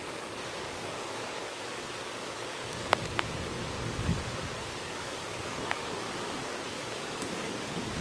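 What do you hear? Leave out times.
Steady hiss of rain during a thunderstorm.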